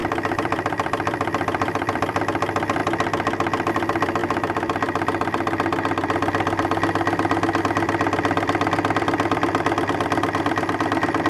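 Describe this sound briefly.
3-inch scale Case steam traction engine running as it is driven along, a steady, rapid mechanical beat.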